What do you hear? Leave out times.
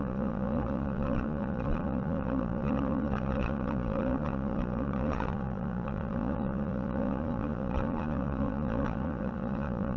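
JCB 55Z mini excavator's diesel engine running steadily, with scattered sharp cracks and knocks.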